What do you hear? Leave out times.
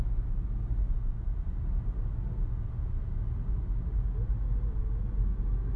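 A car in motion: a steady low rumble of engine and road noise.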